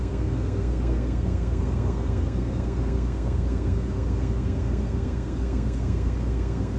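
Steady running noise of an electric railcar heard from on board: a constant low hum with steady motor tones under the rumble of wheels on rail. A couple of light sharp ticks come near the end.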